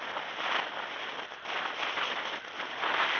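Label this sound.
wind noise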